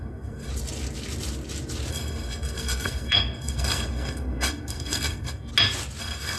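Plastic cling film crinkling and rustling as hands smooth it over a square of dough, with two sharp hard knocks: one a little over three seconds in and a louder one near six seconds.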